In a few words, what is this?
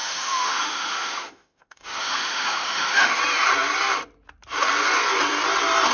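band saw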